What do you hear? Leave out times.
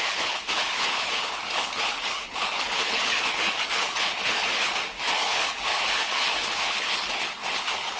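Potato chips being crushed by hand inside a plastic zip-top bag, ground toward a powder: dense, continuous crackling and crunching with the crinkle of the plastic.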